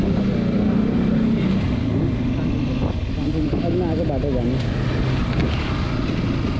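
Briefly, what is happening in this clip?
Yamaha motorcycle engine running while being ridden at low speed, its pitch shifting in steps, with wind rushing over the microphone.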